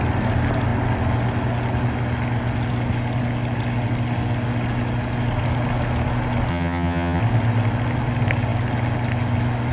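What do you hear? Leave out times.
Steady low hum of reef-aquarium pumps, with a constant wash of circulating water.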